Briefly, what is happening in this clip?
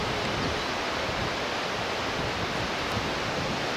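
Steady rushing wind buffeting the microphone on an open mountain trail, with uneven gusts in the low rumble.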